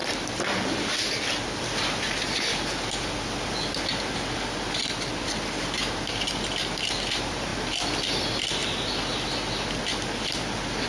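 Model railway train running on its track: light, irregular clicks and ticks over a steady hiss.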